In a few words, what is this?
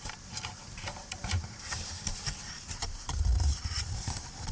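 tapping and scratching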